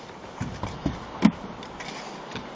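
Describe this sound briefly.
Scuba gear being handled: a few light knocks and clicks.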